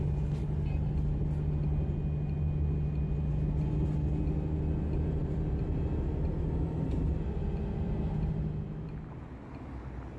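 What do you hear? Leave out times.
Interior of a moving city bus: a steady low engine hum and road noise, with occasional light clicks and rattles.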